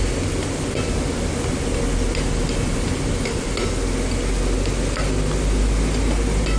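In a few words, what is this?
hammer on anvil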